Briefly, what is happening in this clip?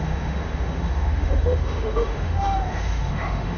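Street-side market ambience.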